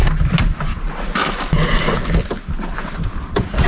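Handling noises as foam cushions are laid onto a plywood bed platform inside a minivan: soft rustling with a few scattered light knocks.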